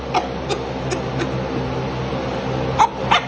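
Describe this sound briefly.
A chimpanzee's excited food grunts while eating.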